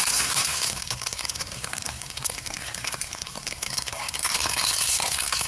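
An egg frying in oil in a small metal pan over a wood fire: a steady sizzle with dense crackling.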